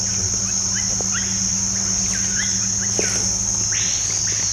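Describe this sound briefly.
Tropical forest insect chorus, a loud, steady high-pitched drone, with a steady low hum underneath.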